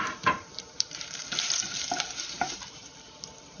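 A spoon stirring ground spices in a hot metal saucepan: a few sharp clinks against the pan in the first second, then a soft sizzle.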